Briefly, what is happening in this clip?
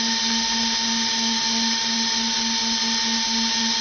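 Twin HiMax 96 mm electric ducted fans running under throttle test: a loud, steady high-pitched whine over a rush of air, with a slight pulsing.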